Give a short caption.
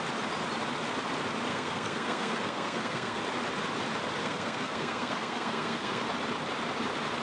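Small creek cascade spilling over rocks into a pool: a steady rush of water.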